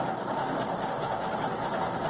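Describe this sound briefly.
A machine running with a steady, even whirring hum that does not change.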